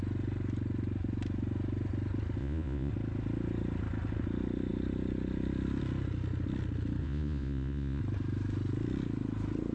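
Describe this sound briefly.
X-Pro Titan 250cc dirt bike's single-cylinder four-stroke engine running steadily while being ridden along a dirt trail, with a few sharp clicks and rattles over the rough ground.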